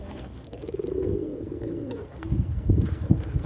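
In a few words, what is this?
pigeon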